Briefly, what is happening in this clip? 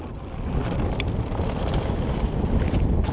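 Downhill mountain bike riding fast over a rough dirt trail: tyres rumbling on the ground, the bike clattering and rattling over bumps, with wind noise on the camera's microphone.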